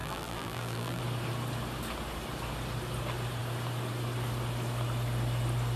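Aquarium water trickling steadily, with a steady low hum of a pump underneath.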